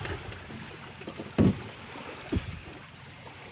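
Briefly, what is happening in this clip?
Steady hiss of wind and water at the shore.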